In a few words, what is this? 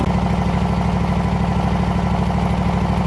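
diesel engine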